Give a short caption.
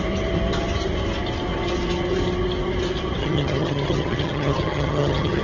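Airport shuttle train running, heard from inside the car.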